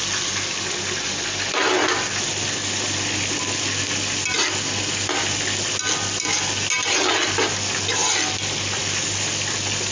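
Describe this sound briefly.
Hot oil sizzling in a non-stick frying pan.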